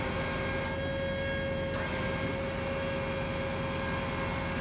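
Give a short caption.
Steady running of an M270 MLRS tracked launcher vehicle, with a steady whine held over it during a rocket-pod reload.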